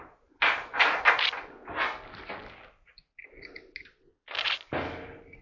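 Scuffing and scraping from someone bracing a leg against a dryer's sheet-metal cabinet and working at it by hand: several short irregular scrapes, with a few brief faint squeaks in the middle.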